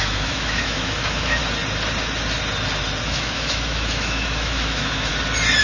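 Caterpillar 320C hydraulic excavator's diesel engine running steadily as it digs, a continuous low drone.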